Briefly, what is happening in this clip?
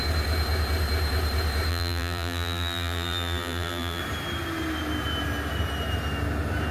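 WDP4D locomotive's EMD 16-710 two-stroke V16 diesel engine starting up.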